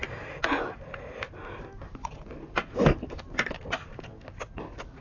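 A person chewing a mouthful of chatpatey, spiced puffed rice, with irregular crisp crunches; one crunch about halfway is louder than the rest.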